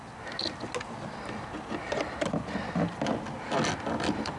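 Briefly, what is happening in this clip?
Light handling noises from a plastic door trim piece and its wiring connector: scattered small clicks and rustles as the electrical connector is fitted.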